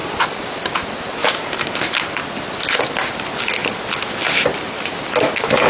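A square of origami paper being folded by hand along the diagonal into a triangle: faint, scattered crinkles and taps of the paper under the fingers, with a louder cluster near the end as the fold is pressed flat.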